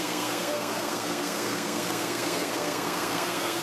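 A pack of racing karts with Briggs & Stratton Animal four-stroke engines running at speed around a dirt oval: several engines sounding together in a steady, overlapping drone.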